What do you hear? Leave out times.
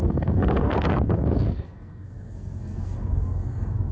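Wind buffeting the phone's microphone in loud, irregular gusts.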